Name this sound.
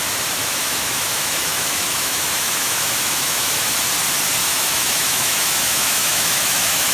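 waterfall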